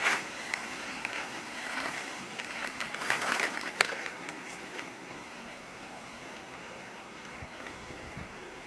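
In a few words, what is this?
footsteps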